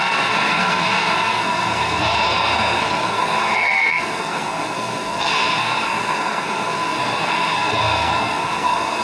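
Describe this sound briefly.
Ice-rink sound during a hockey game: a steady hum of several tones, with a few short rushes of scraping noise from skates, sticks and puck on the ice, about four over the stretch.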